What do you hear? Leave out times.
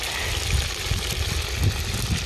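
French fries deep-frying in hot oil in a kazan: a steady sizzle with fine crackling, over an uneven low rumble.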